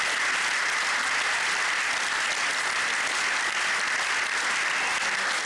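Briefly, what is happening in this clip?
A large audience applauding steadily in an assembly hall, a dense, even wash of clapping.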